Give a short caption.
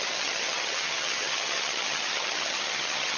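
Mountain waterfall and river swollen by rain: a loud, steady rush of water pouring over a rock ledge and churning into foam.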